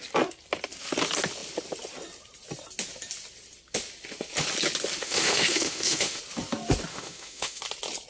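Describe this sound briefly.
Oil palm harvesting chisel (dodos) striking and cutting into the fibrous frond bases of a low palm. Sharp knocks come at irregular intervals amid crackling and tearing.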